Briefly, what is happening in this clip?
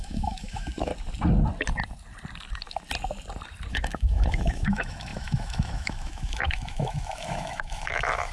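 Underwater sound: bubbling and gurgling water with many sharp clicks and knocks.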